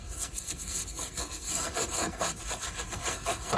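Paintbrush bristles scrubbing pine-tar oil into old rough timber logs, quick repeated back-and-forth strokes, about three a second.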